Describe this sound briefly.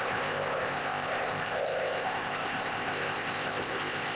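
Truck engine running steadily with the power take-off engaged, driving the aerial boom's hydraulics.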